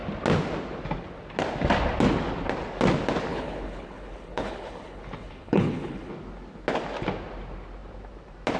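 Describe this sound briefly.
Fireworks display.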